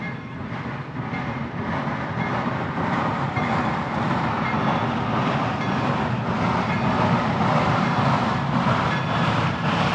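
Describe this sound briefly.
Pere Marquette No. 1225, a 2-8-4 Berkshire steam locomotive, approaching under steam, its exhaust beats growing steadily louder.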